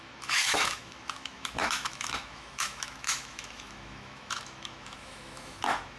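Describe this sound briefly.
Two Beyblade spinning tops clashing in a plastic stadium: irregular sharp clacks as the tops strike each other and the stadium wall.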